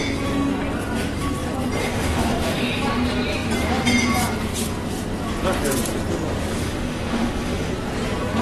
Grocery store.
Recorded with Zoom H4n
Nova Gorica, Slovenia, 6 June 2017